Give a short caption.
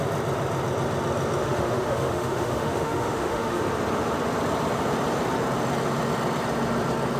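Diesel locomotive engine running steadily at low speed, loud and close.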